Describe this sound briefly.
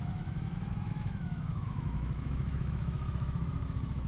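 Motorcycle engine running at low speed as it is ridden slowly around tight figure-eight turns, its pitch rising and falling with the throttle.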